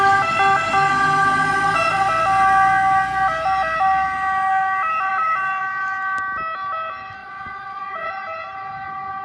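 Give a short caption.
Two-tone sirens of Italian fire engines, a Ford Ranger wildfire pickup and a Mercedes-Benz Actros pumper, sounding continuously as the trucks pull out, the alternating pitches of more than one siren overlapping.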